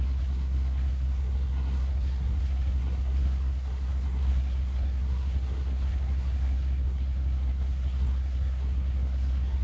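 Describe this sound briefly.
Sea Ray 330 Sundancer cruiser under way with its MerCruiser 454 (7.4 L) inboard power: a loud, steady low rumble of engine, wind and water rushing past the hull.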